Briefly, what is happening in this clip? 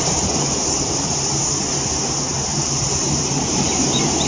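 Harbour waterfront ambience: a steady low rumble with a hum under it and a constant high hiss.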